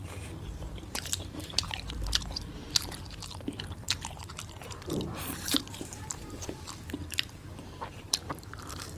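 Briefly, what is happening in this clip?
Two people eating chole bhature: chewing mouthfuls of deep-fried bhatura bread and chickpea curry, with many sharp, irregular mouth clicks and smacks.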